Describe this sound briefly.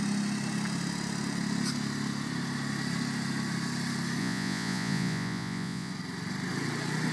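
A motor or engine running with a steady low hum.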